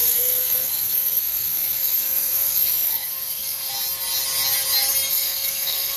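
Corded Dremel rotary tool spinning up fast to a steady high whine and grinding away the plastic edge of an LED mirror light lens that is too wide for its opening.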